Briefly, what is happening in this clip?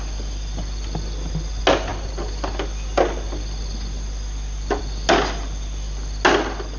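A large knife chopping at bamboo poles.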